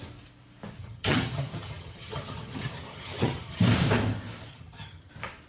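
Handling noise of laptop parts on a workbench: a few knocks and scrapes, the loudest about three and a half seconds in.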